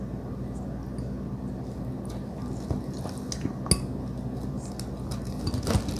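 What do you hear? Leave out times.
A metal fork clinking and scraping against a glass bowl of noodles, with wet chewing and mouth sounds close to the microphone, over a faint steady low hum.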